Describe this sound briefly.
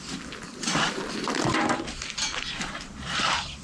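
Scattered light metal clinks and knocks from the valve and regulator on top of a bottled-gas cylinder being worked by hand.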